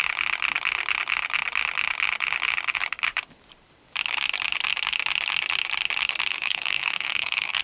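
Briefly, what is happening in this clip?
Fast, continuous typing on a Monsgeek M2 mechanical keyboard with a polycarbonate plate, Domikey Deep Sea linear switches and Domikey Fading Cherry-profile keycaps.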